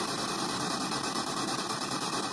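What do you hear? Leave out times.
Spirit box (ghost box) radio sweeping through stations, played through a small JBL Bluetooth speaker: a steady hiss of static, finely chopped as it scans.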